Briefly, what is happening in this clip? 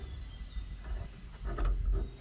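Scattered metallic clicks and knocks from hand tools working on the rusted Fiat 615 tractor engine, with faint insects or birds calling in the bush.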